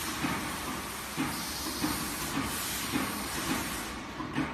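Fiber laser cutting machine's pallet exchange table running: a steady hiss with a low clunk recurring about every half second. The hiss thins out near the end.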